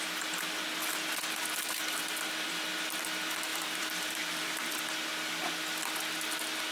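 Light, irregular clicks and taps of a budgerigar's feet on laptop keyboard keys as it steps about, busiest about one to two seconds in, over a steady low hum.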